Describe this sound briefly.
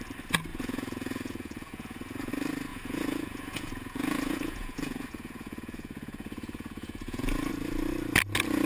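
Honda CRF450R four-stroke dirt bike engine ridden hard on a trail.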